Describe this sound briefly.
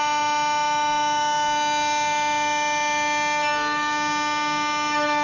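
CNC wood router with a single spindle running, machining a wooden board for a speaker cabinet: a loud, steady high-pitched whine that holds one pitch throughout.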